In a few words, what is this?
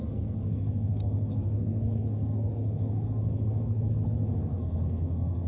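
car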